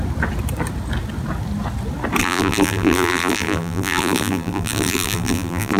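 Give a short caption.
Plastic wheels of a child's ride-on toy quad rolling over a concrete sidewalk.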